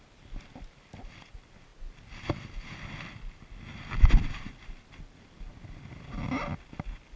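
Handling noise on a chest-worn action camera: jacket fabric rubbing and brushing against the housing in irregular rustles, with a loud dull knock about halfway through.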